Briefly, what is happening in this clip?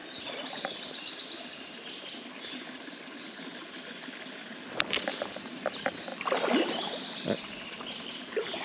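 Shallow river running over stones, a steady watery hiss.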